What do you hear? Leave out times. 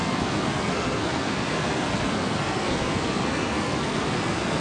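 Steady rush of a swollen, silt-laden mountain river in flood, an even wash of water noise that does not change.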